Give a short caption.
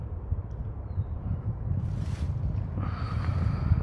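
Steady low rumble of distant motorway traffic, with a few sniffs and breaths close to the microphone.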